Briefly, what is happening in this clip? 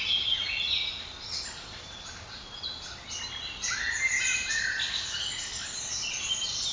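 A chorus of several songbirds singing at once in spring woodland: overlapping trills, chirps and whistled phrases that go on without a break.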